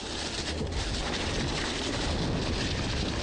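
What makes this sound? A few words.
bike tyres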